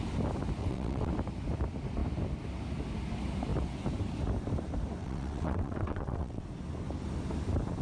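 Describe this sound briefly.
Wind buffeting the microphone over the rushing, churning wake of a fast-moving boat: a loud, dense rush with frequent gusty thumps.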